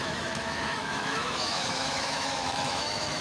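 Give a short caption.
Electric ride-on toy car (a child's Bentley replica) driving along tarmac: a steady whine from its small electric drive motors and plastic gearboxes, with its plastic wheels rolling on the asphalt. The whine's pitch wavers a few times as its speed changes.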